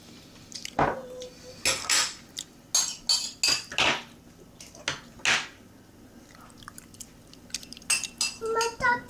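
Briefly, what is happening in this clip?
Plastic training chopsticks clicking and tapping against a soup bowl as noodles are picked up.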